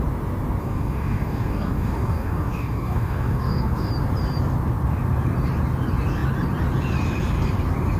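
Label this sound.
bird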